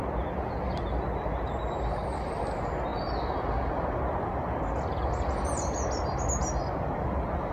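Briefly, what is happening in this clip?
Small birds chirping in short high bursts, a few times, over a steady low background noise.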